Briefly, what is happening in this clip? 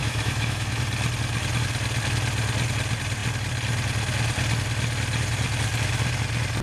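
1982 Suzuki GS1100E's air-cooled inline-four engine running under way.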